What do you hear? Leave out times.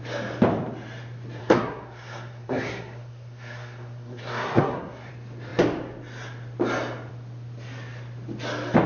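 Repeated thuds of a person doing burpees on a concrete floor.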